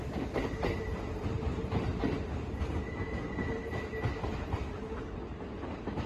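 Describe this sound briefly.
Electric commuter trains, a Kintetsu train and a Hanshin 1000-series train, moving along the platforms with their wheels clacking sharply over rail joints and points, under a steady motor hum.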